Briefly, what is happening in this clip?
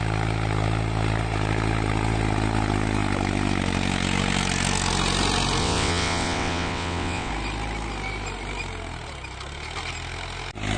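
Mahindra Arjun Ultra-1 555 DI tractor's diesel engine running steadily under load as it pulls a tine cultivator through ploughed soil.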